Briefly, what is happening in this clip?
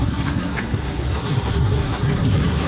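A boat engine idling with a steady low hum, under wind on the microphone and water lapping.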